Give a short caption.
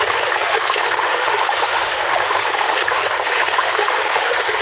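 Water running and trickling steadily, an even splashing flow with no breaks.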